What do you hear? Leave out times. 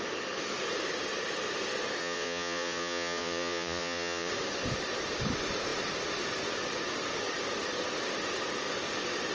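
Electric hair dryer running steadily, a constant rushing noise, blowing on a wet kitten's fur to dry it after a bath.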